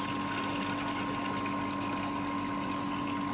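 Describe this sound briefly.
Water running out of a side outlet at the base of a clear acrylic tank as it drains, over a steady machine hum with two held tones.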